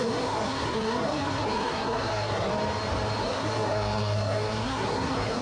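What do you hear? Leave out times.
Upright vacuum cleaner running with a steady motor hum as it is pushed back and forth over a hard floor, vacuuming up loose dirt.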